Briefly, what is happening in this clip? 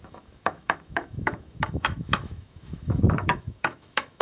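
Small plastic toy figures tapping and clicking against a wooden tabletop as they are moved by hand.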